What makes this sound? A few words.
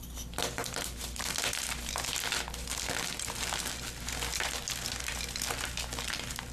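gym chalk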